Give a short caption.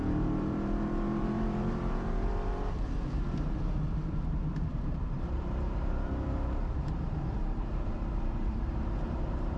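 1989 Ford Mustang's 5.0 V8 engine running hard on track, heard from inside the car.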